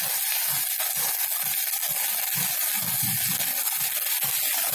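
Onion-tomato masala frying in oil in a steel kadai, a steady sizzle.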